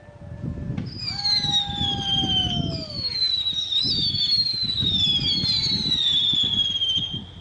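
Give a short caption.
Fireworks.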